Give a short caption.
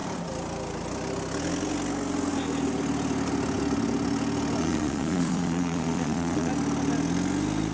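Tube-frame off-road rock buggy's engine revving under load as it climbs a steep dirt slope.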